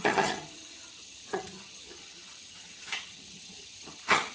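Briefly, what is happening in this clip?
A few scattered metal clinks and knocks as rear suspension parts are handled, over a steady background hiss.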